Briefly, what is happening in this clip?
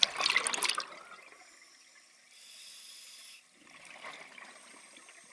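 Scuba diver breathing through a regulator underwater: a hissing inhalation.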